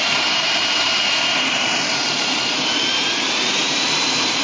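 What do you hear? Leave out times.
Corded electric drill running continuously with a steady high whine, its long bit boring into sheet metal.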